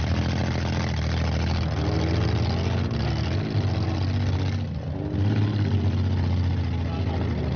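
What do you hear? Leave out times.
Demolition derby cars' engines running loudly and revving, with crowd voices mixed in.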